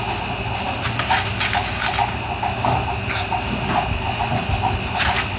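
Kitchen knife slicing a tomato into rounds, the blade knocking against a metal serving tray with each cut in a series of faint, irregular taps.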